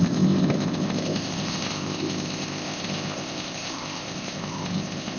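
Burger patties and sausages sizzling in a cast-iron skillet heated by a parabolic solar cooker, a steady fine crackle, over a steady low rumble.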